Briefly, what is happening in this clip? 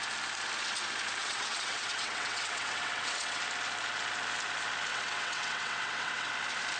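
John Deere 790 compact tractor's three-cylinder diesel engine running steadily, with a steady high whine over it.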